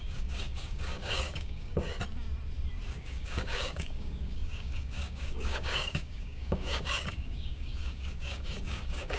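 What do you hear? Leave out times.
A cleaver slicing raw lean pork into thin slices on a thick round wooden chopping block: irregular knocks of the blade on the wood, with a rasping rub as the blade draws through the meat between strokes.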